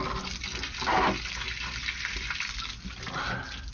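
Water running and splashing in a well shaft, with a louder surge about a second in.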